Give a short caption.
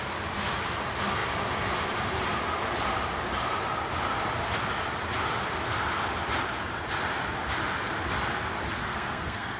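Freight train of tank cars rolling past: steady rumble and rush of steel wheels on the rails, with a constant light clatter of wheels over the track.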